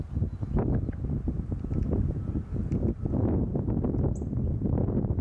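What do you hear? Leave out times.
Wind buffeting the camera's microphone.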